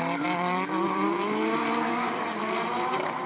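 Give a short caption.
Drift cars' engines revving up and falling back again and again as they slide through the corners, with tyres squealing and skidding on the tarmac. Loud and continuous.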